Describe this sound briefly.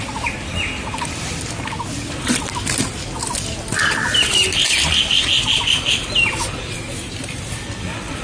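Birds calling in the background: short repeated calls.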